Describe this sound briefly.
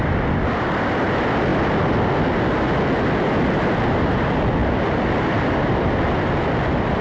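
Loud, steady rushing of air over a parachutist's camera microphone during the exit from an Mi-8 helicopter and the fall that follows.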